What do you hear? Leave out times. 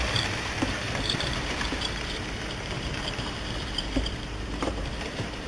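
Model train in Trenitalia regional livery running along the layout's track.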